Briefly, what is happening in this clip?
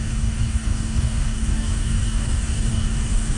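Dynatron K2 CPU cooler fan running, with a steady low hum and an airy whoosh of air.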